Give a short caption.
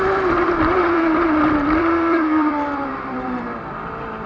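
Race car engine heard from on board at full racing revs.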